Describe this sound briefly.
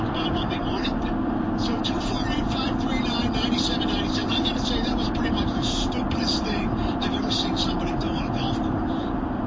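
Steady road and engine noise inside a car cruising on a freeway at about 68 mph, with indistinct voices running through it.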